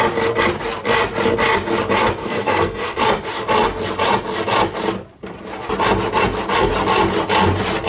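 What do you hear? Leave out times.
Handsaw rip-cutting a walnut board along its grain: steady back-and-forth rasping strokes, broken by a few short pauses.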